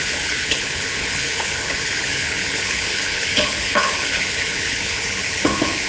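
Sliced onions sizzling in olive oil and ghee in a metal pot as they soften, stirred with a wooden spatula that knocks against the pot several times. The sound cuts off suddenly near the end.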